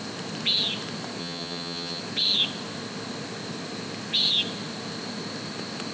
Soundscapes > Nature
Nighthawk before dawn Sony D100 MAY 21 2025 vTWO
The joy of recording audio is that you can set up a recorder, then go on and do other things like write, garden, wash dishes, heck, you can even participate in this wonderful hobby as you sleep! That is exactly - and happily - what happened to me recently. I set up my Sony PCM D100 and its built-in microphones oriented in X-Y in the weeds at the edge of a small town park. I then went to sleep. Imagine my great surprise the next morning then when I discovered I had " captured " one of my favorite sounds which, to me, is representative of summer: the call of the Common Nighthawk. The scientific name of this mosquito eater is Chordeiles minor. From what I could estimate from my timeline, about 2:30 in the morning this Nighthawk started flying slow circles around the park neighborhood and began its sad-sounding single note call. Enjoy this sound of summer!
Birds, Peaceful, Nature, Chordeiles, Chordeiles-minor, Overnight, Forest, Bird, Nighthawk, Park